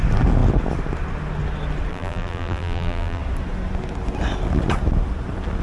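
Street ambience: road traffic rumbling with wind buffeting the microphone, and a brief sharp sound near the end.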